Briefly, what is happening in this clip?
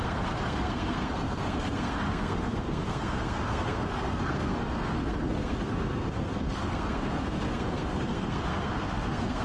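Steady wind rush over the microphone at highway speed on a KTM 790 Duke motorcycle, with the bike's parallel-twin engine and tyre noise underneath.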